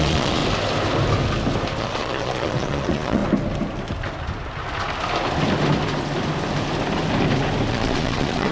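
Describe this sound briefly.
Cobblestone pouring from a wheel loader's bucket into a dump trailer: a continuous rumbling clatter of rock landing on rock and the trailer bed.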